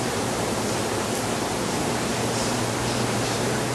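Steady hiss with a low, even hum underneath: the background noise of a lecture-hall recording.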